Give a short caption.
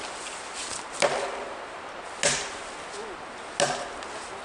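An axe chopping into a fallen tree trunk.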